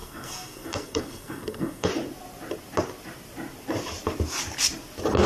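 Needle and embroidery floss being drawn through cotton fabric held taut in an embroidery hoop while stem-stitching: scattered soft ticks and taps, with a louder knock near the end.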